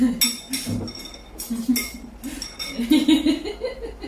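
Eating utensils clinking against porcelain dishes as food is scooped from a plate and a bowl: several sharp clinks, each with a brief ring.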